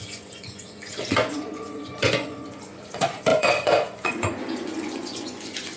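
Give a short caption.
Kitchen tap running into a stainless steel sink while dishes are rinsed, with a series of sharp clinks and clatters of dishware against the sink.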